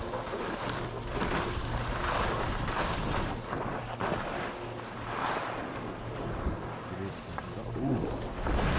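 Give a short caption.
Black Crows Atris skis carving at speed on hard-packed groomed snow.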